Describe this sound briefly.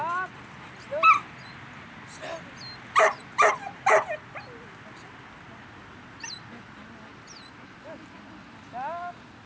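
A Rottweiler barking while working sheep.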